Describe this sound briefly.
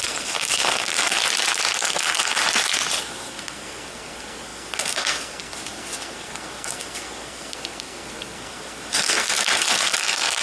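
Crinkly plastic handling noise from a Popin' Cookin candy kit as its powder is worked.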